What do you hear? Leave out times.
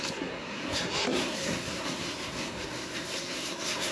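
Bun dough balls being rolled by hand on a bench: soft rubbing and scattered knocks over a steady background hiss.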